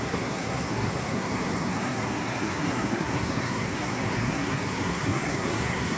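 Steady rush of a lahar, a volcanic mudflow of water, ash and rock, pouring down the river channel.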